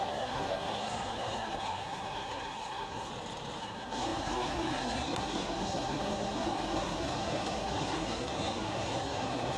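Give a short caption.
A diesel-hauled passenger train rolls past at walking pace, its coach wheels clicking over the rail joints, the sound growing louder as the locomotive comes by. After a sudden cut, a Class 25 diesel locomotive, D7535, moves along with a steady engine hum.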